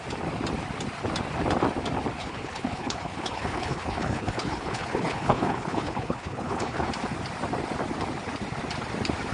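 Water rushing and splashing along the hulls of an Astus 20.5 trimaran under sail, mixed with wind buffeting the microphone. Faint short high ticks are scattered throughout.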